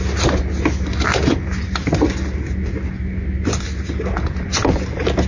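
Small plastic clicks and scrapes of a wiring-harness connector being unlatched and slid apart by hand, a scattered handful of ticks with a sharper click at the very end.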